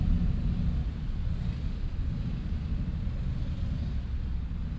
Düsseldorf, Hofgarten, Kö Passage
Mittags in der Kö Passage, Stein Beton hallende Schritte, passierende Fahrradfahrer, das Rauschen des darüber hinwegrollenden Verkehrs.
soundmap nrw: topographic field recordings & social ambiences